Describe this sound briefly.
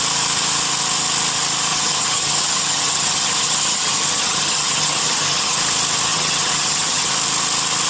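Troy-Bilt 2200 psi gas pressure washer running steadily, its oscillating-tip water jet hissing against the concrete sidewalk.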